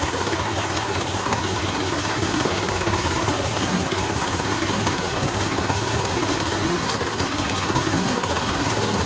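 Tractor diesel engine running steadily with a rapid, even chugging as the tractor drives along.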